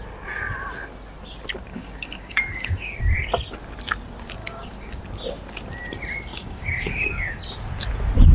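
Birds calling now and then in the background, mixed with light clicks of a spoon on small dishes and chewing close by. About eight seconds in, a louder low thump and rumble.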